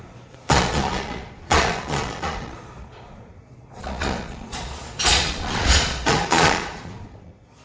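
Aluminium scaffold work platform being slid and set onto steel scaffold frames. Sharp metal clanks come about a half and one and a half seconds in, then a run of scraping and knocking, with the loudest clank near the end.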